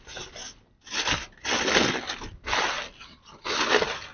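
Aluminium foil crinkling in irregular bursts as gloved hands fold and press it tightly around a smoked brisket to wrap it.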